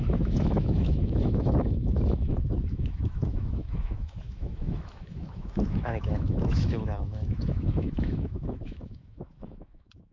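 Strong wind buffeting the microphone over small waves lapping against a stony shore, fading out near the end.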